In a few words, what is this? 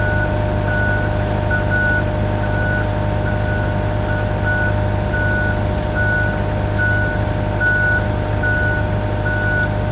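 forklift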